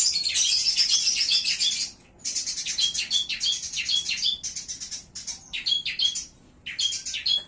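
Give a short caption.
Caged small songbirds chirping in long, fast runs of rapidly repeated high notes.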